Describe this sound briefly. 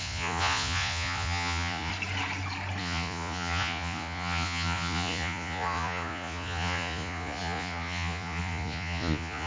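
Borewell drilling rig running steadily: a deep, even engine hum under the continuous rushing hiss of water and slurry being blown up out of the bore around the drill pipe.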